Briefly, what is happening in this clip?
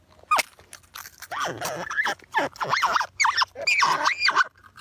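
Marmots squabbling: a string of short, high squealing calls that bend up and down in pitch.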